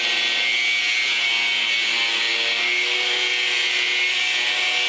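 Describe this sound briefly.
Angle grinder with an abrasive cut-off disc cutting through metal tubing, a steady loud grinding whine whose pitch wavers as the disc bites.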